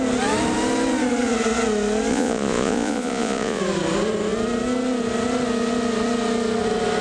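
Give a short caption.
QAV210 FPV racing quadcopter's four Cobra 2300 brushless motors and propellers whining in flight, the pitch rising and falling as the throttle changes.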